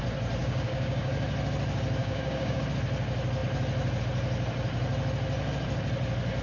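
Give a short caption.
Predator 670cc V-twin engine idling steadily, still cold from a no-choke start, fed by an electric fuel pump with a return line to the tank. It runs without pulsing or surging at idle, the sign that the bypass has eased fuel pressure on the carburettor's needle and seat.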